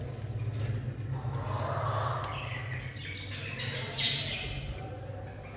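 Budgerigars chirping and squawking in short calls, over a steady low hum.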